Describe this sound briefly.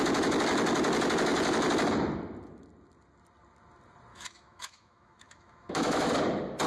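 AKS-74U carbine in 5.45×39 mm firing full-auto bursts, about a dozen in all, mostly short.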